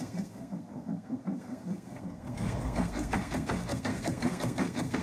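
Bed springs squeaking and the bed knocking in a steady rhythm, about three times a second, as someone bounces on a mattress on purpose to fake the sound of lovemaking. Muffled at first, it becomes louder and sharper about halfway through.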